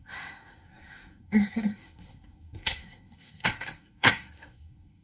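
A deck of oracle cards being handled and shuffled by hand, with several sharp clicks and taps of the cards in the middle.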